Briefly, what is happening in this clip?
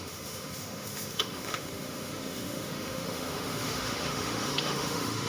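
Honda Beat FI scooter engine running with the CVT cover off.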